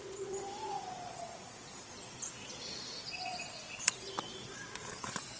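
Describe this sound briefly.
Cats yowling: several drawn-out low moans, one bending up and down in pitch.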